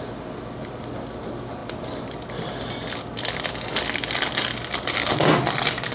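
Plastic wrapping of a ground beef chub crinkling and tearing as it is slit with a knife and peeled off the meat, the crackling building from about two and a half seconds in. A single short thump about five and a half seconds in is the loudest sound.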